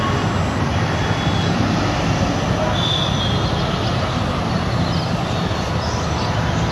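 Steady outdoor background noise: a low rumble with hiss, like distant traffic, and a few faint high chirps around the middle.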